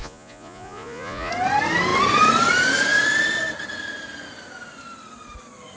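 Electric formula race car's drive motor whining as the car accelerates hard from a standing start, the whine rising steadily in pitch and loudness to a peak about three and a half seconds in. The whine then falls slowly in pitch and fades as the car slows under braking.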